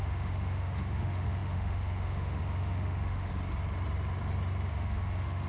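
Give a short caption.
Sailboat's inboard engine running steadily, a low even hum that stays unchanged throughout.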